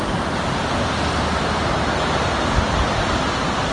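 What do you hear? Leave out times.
Strong storm wind sweeping over a beach with surf breaking offshore: a steady rushing hiss.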